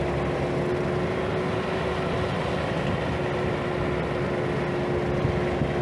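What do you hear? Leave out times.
Kubota V2003-TE four-cylinder turbo diesel of a 2001 Bobcat 773 skid steer running steadily.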